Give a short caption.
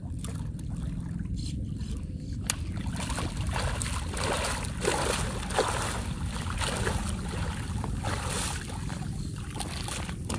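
A hooked nurse shark thrashing in shallow water, making repeated splashes in bunches, with a quieter spell in between. A steady low rumble runs underneath.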